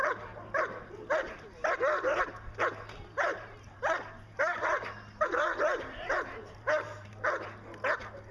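A 14-month-old German Shepherd barking rapidly and repeatedly, about two barks a second, at an agitating helper during Schutzhund protection work.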